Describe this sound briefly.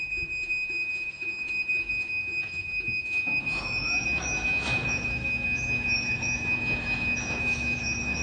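LiftMaster garage door opener sounding its high-pitched safety beeping for an app-triggered close.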